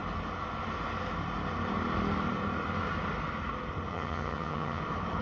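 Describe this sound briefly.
A vehicle's engine running steadily while riding along a street, with continuous road and wind noise.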